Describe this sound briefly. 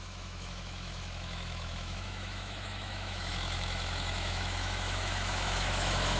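Farm tractor's diesel engine running steadily while it pulls a tillage implement through the soil.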